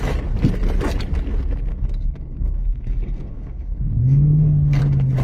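Chevrolet Silverado pickup driving on a dirt road, heard from inside the cab: a low engine and tyre rumble with scattered rattles and clicks. About three and a half seconds in, the engine note rises and holds steady, louder.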